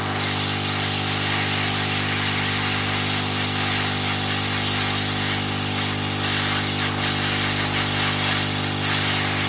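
Hot air rework station running: a steady motor hum under a rush of air from the nozzle, which grows louder just after the start as the hot air is played over the board to reflow the solder paste.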